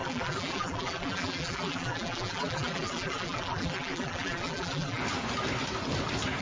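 Belt-driven metal shaper running, with steady mechanical clatter and repeated sharp clicks from the stroking ram and the cutting tool. The tool head is being fed down by hand at a 45-degree angle, about 15 thousandths per stroke.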